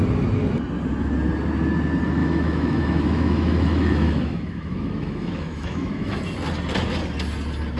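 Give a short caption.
Natural-gas Peterbilt 320 garbage truck with an Amrep automated side-loader arm.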